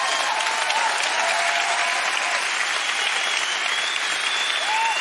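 Large theatre audience applauding steadily, with a few voices faintly audible over the clapping.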